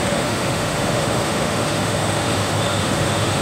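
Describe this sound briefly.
Soft, muffled hoofbeats of a Paint horse moving under saddle on a sand arena, faint under steady outdoor background noise.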